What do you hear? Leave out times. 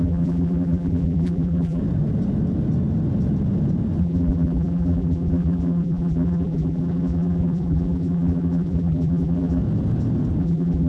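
Boeing 737-700's CFM56-7B jet engines at takeoff thrust, heard inside the cabin as a loud, steady low rumble through the takeoff run, liftoff and first climb.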